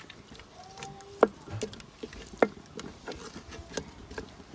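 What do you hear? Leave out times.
Wooden spatula stirring a thick fish-and-sugar mixture in a stainless steel stockpot.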